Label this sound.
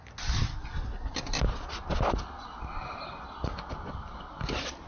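cable handling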